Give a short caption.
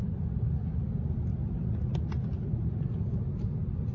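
Steady cabin noise inside an Airbus A380, a constant low rush of airflow and engines, with a few light clicks from handling the seatback fittings.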